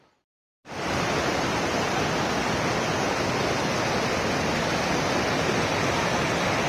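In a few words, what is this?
stream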